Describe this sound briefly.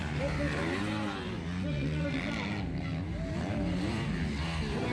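Several motocross dirt-bike engines revving up and down, one after another, as the bikes pass.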